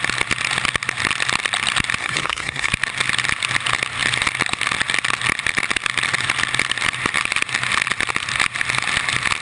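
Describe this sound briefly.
Steady rush of wind, rain and wet-road noise at a hood-mounted GoPro as the car drives through heavy storm rain, with a fine crackle of drops striking the camera and a faint low hum underneath.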